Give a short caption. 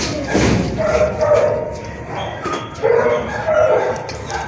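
Dogs barking and yipping in a shelter kennel, a string of short calls one after another.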